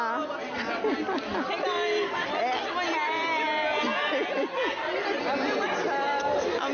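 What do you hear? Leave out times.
A group of people chatting over one another in a large hall.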